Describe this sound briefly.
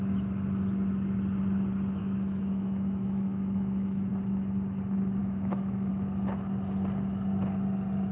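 Steady low hum of a motor running at an unchanging pitch, slowly growing louder.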